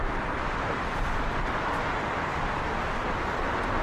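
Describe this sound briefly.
Jet airliner engine noise, a steady rushing sound with a deep rumble that grows gradually louder.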